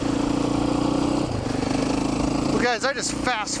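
KTM 530 EXC-R dual-sport motorcycle's single-cylinder four-stroke engine running steadily while riding a gravel road, with wind noise over the microphone. A man's voice comes in about three seconds in.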